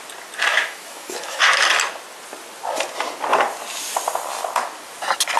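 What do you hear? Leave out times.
Plastic toy train engines being pushed along plastic track and handled: a string of short scraping and rubbing noises.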